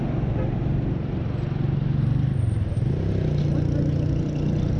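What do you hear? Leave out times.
Road traffic passing close by.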